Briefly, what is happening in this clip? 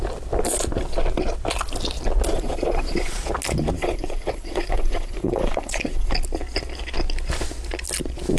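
A man biting into a slice of Pizza Hut pizza.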